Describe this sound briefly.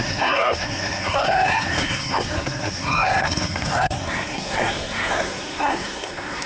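Newborn puppies squeaking and whimpering.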